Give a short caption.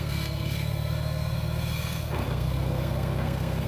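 Farmall 140 tractor's four-cylinder gasoline engine running steadily as the tractor moves along pulling its belly-mounted cultivator.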